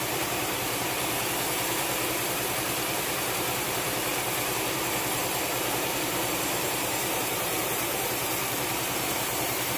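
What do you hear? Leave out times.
Log-carriage sawmill running steadily, its saw cutting along a long, dry hardwood log.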